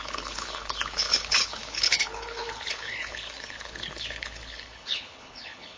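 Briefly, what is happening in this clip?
Teaspoons clinking against glass jam dishes and porcelain mugs, with small birds chirping.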